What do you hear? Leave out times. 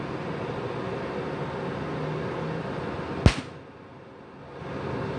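Cooling fans of switched-on MultiPro inverter welding machines whirring steadily with a low hum.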